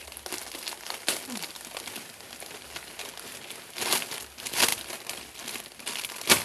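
Plastic bags and packaging crinkling and rustling as they are handled and rummaged through, with three louder crackles in the second half.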